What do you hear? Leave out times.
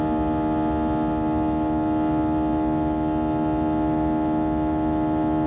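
Airbus A320 cabin noise during the climb after takeoff: the engines' steady drone with many steady tones, the strongest a low hum, over a deep rumble.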